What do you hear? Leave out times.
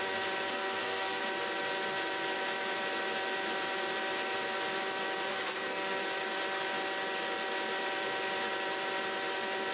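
Logosol H410 planer-thicknesser running together with its dust extractor, a steady whine.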